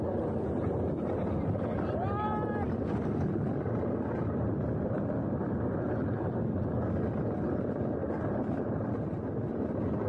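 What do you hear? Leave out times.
Gravity luge carts rolling down a wet asphalt track: a steady, loud rumble of the wheels, mixed with wind buffeting the microphone.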